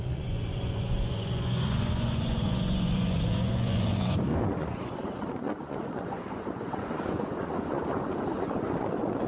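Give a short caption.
Engines and exhaust of 1984 Chevrolet pickups accelerating, the low rumble rising in pitch several times as they pull through the gears.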